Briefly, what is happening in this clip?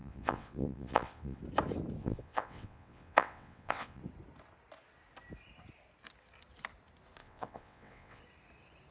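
Steel cleaver chopping garlic cloves on a wooden cutting board.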